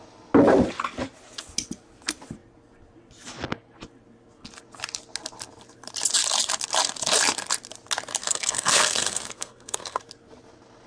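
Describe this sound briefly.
Plastic shrink-wrap being torn and crinkled off a hockey card box, with scattered clicks and knocks as the cardboard box and the metal card tin inside are handled and opened.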